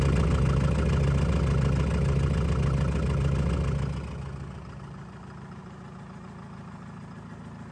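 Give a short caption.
Detroit Diesel 4-53 four-cylinder two-stroke diesel engine running on a test stand, with a steady pulsing beat.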